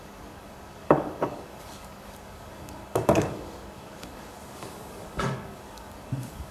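A handful of short knocks and bumps at uneven intervals, as of objects being handled and set down on a table, in a quiet room; two pairs, about half a second in and midway, are the loudest.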